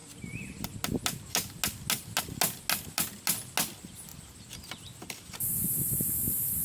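Hammer striking the rods of a round frame: about a dozen sharp knocks, three or four a second, stopping a little after three and a half seconds in. After a cut, a steady high hiss with soft rustling.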